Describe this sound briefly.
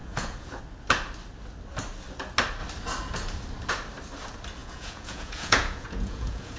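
Manual wheelchair with air-shock A-arm suspension being rocked and rolled on a concrete floor, the chair jolting on its shocks during a travel test.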